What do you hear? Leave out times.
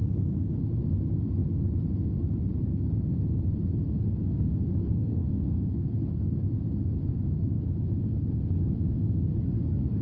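Steady low rumble of a jet airliner's engines and wheels, heard inside the cabin as the plane rolls along the ground.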